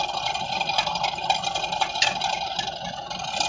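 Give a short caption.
Massey Ferguson 240 tractor's diesel engine running steadily.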